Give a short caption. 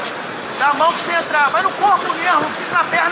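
Voices talking over the background noise of an arena crowd.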